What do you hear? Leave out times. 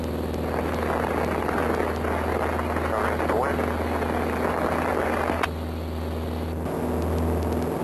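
Beechcraft Sundowner's four-cylinder engine and propeller droning steadily at full climb power just after takeoff, heard from inside the cockpit.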